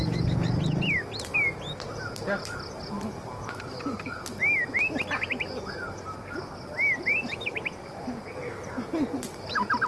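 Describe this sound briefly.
Several wild birds chirping and calling, with short slurred notes and quick trills repeated throughout.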